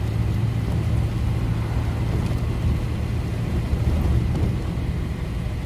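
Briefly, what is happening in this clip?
Bus engine and road noise heard from inside the cab while driving: a steady low rumble with a faint, steady high whine.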